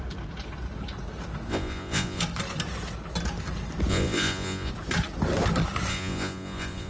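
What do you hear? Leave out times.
Heavy rain, a faint steady hiss, broken by irregular sharp knocks and taps close to the microphone.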